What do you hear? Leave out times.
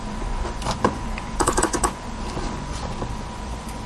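Computer keyboard keystrokes.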